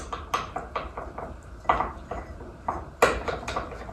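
A utensil stirring thick sourdough starter in a jar: soft, irregular clicks and knocks against the jar as the flour and water are mixed in.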